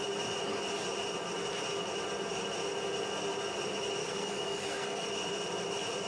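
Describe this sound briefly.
Steady machine hum with a high whine held on a few fixed pitches over a hiss.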